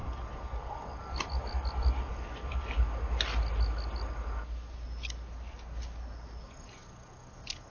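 Insects chirping: a steady high trill, with a short run of four quick chirps repeating every couple of seconds. Under it is a low rumble that fades about two-thirds of the way through, and a few sharp clicks.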